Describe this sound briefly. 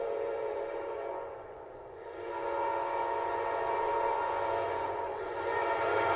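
Locomotive air horn sounding a series of long blasts as a train approaches.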